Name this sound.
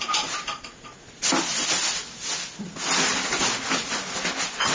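packaging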